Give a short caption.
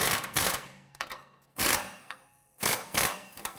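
A power wrench running in rapid rattling bursts, spinning the 15 mm nuts off the exhaust manifold studs at the pipe flange.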